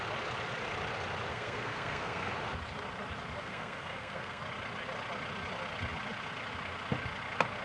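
Steady, fairly quiet running of vehicle engines left idling, heard as an even rumble and hiss, with two sharp clicks close together near the end.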